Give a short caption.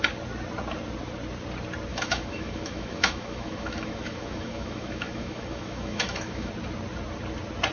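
Scattered sharp clicks of a screw being turned by hand, fastening a chair's metal leg bracket to its plastic seat, over a steady low hum.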